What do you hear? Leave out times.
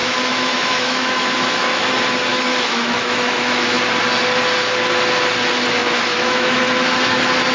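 Robotic MIG arc welding on a steel conveyor chain: a steady, even hiss of the welding arc, with a steady machine hum underneath.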